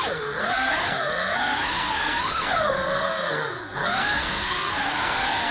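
FPV quadcopter's electric motors whining, their pitch swooping up and down quickly as the throttle changes, dropping low with a brief dip in loudness about three and a half seconds in.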